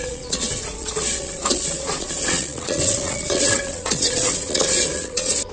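Wooden spoon stirring jackfruit seeds roasting in a heavy pan over a wood fire, with repeated scraping strokes as the seeds rattle against the pan. The stirring stops abruptly near the end.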